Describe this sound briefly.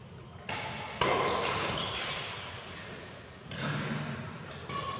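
Badminton rally in an echoing hall: rackets hitting the shuttlecock.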